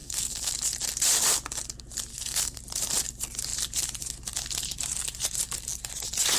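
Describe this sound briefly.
A printed plastic trading-card pack wrapper being torn open and crinkled by hand.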